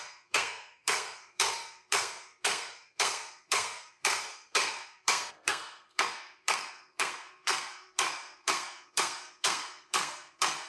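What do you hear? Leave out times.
Hammer blows on the rusty steel spindle at the upper ball joint of a 1956 Chevrolet's front suspension.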